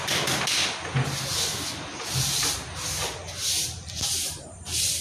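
A hand rubbing and smoothing wallpaper flat against a wall: a few sharp clicks of the paper about half a second in, then a run of soft swishing strokes about twice a second.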